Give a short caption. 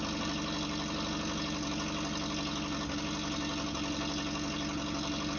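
1969 Ford Capri's engine idling steadily.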